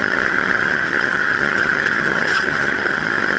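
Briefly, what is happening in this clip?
Jet ski engine running steadily under way, over a constant rush of water and wind.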